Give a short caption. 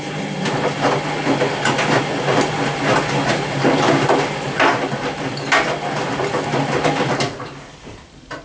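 Whirlpool Primo 1406 UM front-loading washing machine turning its drum on the rinse program. The motor hum builds up and wet laundry sloshes and slaps in the water with sharp splashes.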